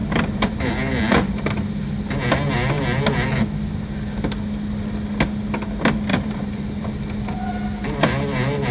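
HP LaserJet Pro M203dn laser printer running with a steady hum, irregular sharp clicks (the loudest about one and a half seconds in) and a warbling whine that comes and goes. This is the abnormal noise of a fault that keeps it from printing.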